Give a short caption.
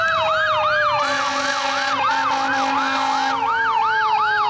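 Fire engine sirens on an emergency run.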